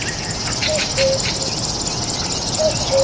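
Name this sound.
birds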